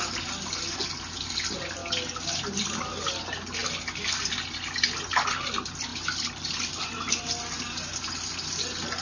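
Tap water running into a sink while a plastic electric-fan blade is scrubbed with a soapy sponge under it, with small scrapes and handling knocks and one sharper knock near the end.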